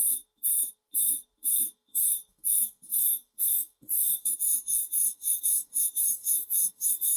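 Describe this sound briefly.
Small wire brush scrubbing rust off a rusty antique iron padlock in rhythmic scratchy strokes.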